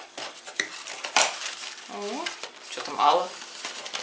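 Cardboard tea-bag box being handled and opened by hand: scuffs and clicks of the card, the loudest about one and a half seconds in.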